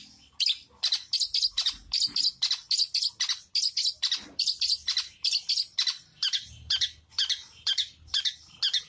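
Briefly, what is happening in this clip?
Long-tailed shrike (cendet) singing a fast, near-unbroken string of sharp, high chirps with only brief pauses, in imitation of house sparrows fighting.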